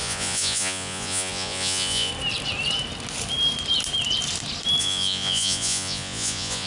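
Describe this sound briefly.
A small open fire of dry twigs and leaf litter burning, crackling with irregular sharp snaps and pops.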